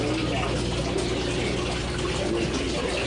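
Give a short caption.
Water trickling and splashing steadily in an aquaponics system, over a low steady hum, with a few soft knocks.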